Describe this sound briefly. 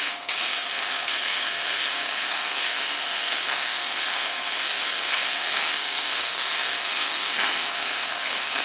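Electric arc welder running a continuous weld on a steel tube frame: a steady hiss.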